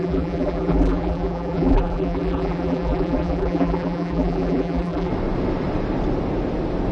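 Cabin noise of a Citroën XM driving at motorway speed in the rain: a steady low engine drone under an even rush of tyre and road noise. Two short knocks come a little after one second and one and a half seconds in.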